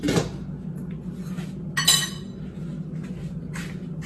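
Kitchen dishes and utensils clattering: a knock just after the start, then a sharper clink with a brief ring about two seconds in, over a steady low hum.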